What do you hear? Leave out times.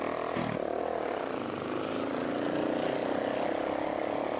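Motorcycle engine running as the bike rides along a street, heard from the pillion seat.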